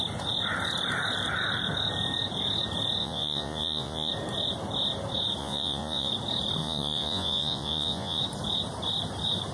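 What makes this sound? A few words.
insect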